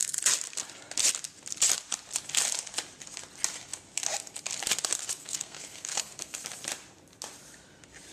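Plastic wrapping crinkling and rustling in quick, irregular bursts as hands unwrap a pack of trading cards, dying down near the end.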